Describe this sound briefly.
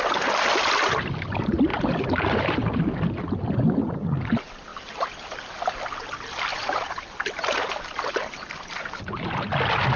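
Water splashing and sloshing as a grizzly bear thrashes through a river after salmon.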